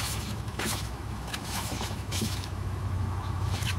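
Pages of a thin old paperback booklet being handled and turned: a handful of short, soft paper rustles over a faint steady low hum.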